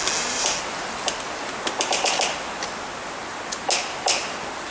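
Wind in the pine tops, a steady hiss of the forest, broken by a scattering of sharp clicks and ticks, with a quick run of them about one and a half seconds in.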